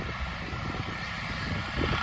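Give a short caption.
Twin-engine air-ambulance helicopter running on the ground, a steady turbine and rotor noise with an uneven low rumble that swells and eases.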